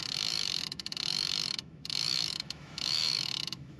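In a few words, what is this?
fishing reel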